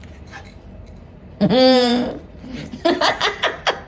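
One loud, drawn-out tone with a steady pitch about one and a half seconds in, then a woman laughing in a quick run of chuckles near the end.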